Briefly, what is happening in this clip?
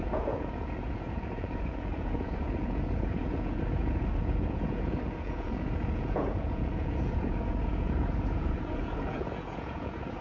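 Steady low rumble of a riverboat's engine running under way, with a faint steady hum above it.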